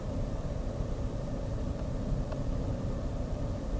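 Steady low rumbling background noise, with a faint click about two and a half seconds in.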